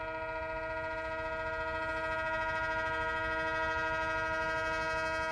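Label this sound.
train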